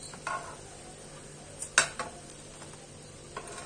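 Stainless steel spatula scraping and knocking against a non-stick tawa as bread slices are turned over: a few short knocks, the loudest about two seconds in.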